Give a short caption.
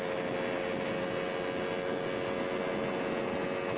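Steady driving noise from a vehicle on the road, an even rush of road and wind noise with a constant low hum under it, and a brief thump late on.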